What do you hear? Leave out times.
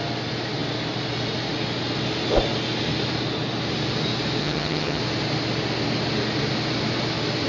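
A loud, steady rushing noise, like air blowing through a duct or pipe.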